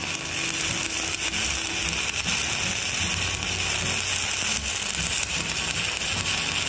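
Stick-welding arc of a 7018 electrode burning steadily, a continuous crackling sizzle. It comes from an Everlast welder in standard stick mode set at 85 amps.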